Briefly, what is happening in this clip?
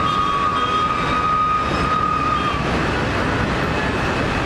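Jet engines of a taxiing Ilyushin Il-76TD, its four Soloviev D-30KP turbofans at low power.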